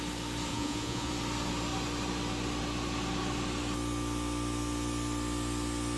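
Plasma cutter cutting 3/8-inch-wall steel square tubing: a loud, steady hiss over a buzzing hum, the hiss changing in tone about four seconds in.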